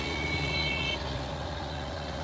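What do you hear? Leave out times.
Belarus 510 tractor's diesel engine running steadily under heavy load as it pulls a fully laden sugarcane trolley.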